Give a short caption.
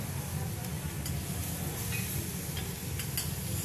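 Shrimp, squid and vegetables sizzling on a flat-top steel griddle.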